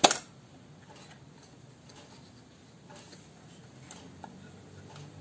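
Two sharp metallic clicks about a quarter second apart as the back latch of a Mamiya C33 twin-lens reflex camera is released and the film back opens. A few faint ticks of handling follow.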